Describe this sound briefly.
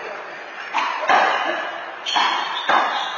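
Rubber handball smacking off gloved hands, the wall and the floor of an indoor court.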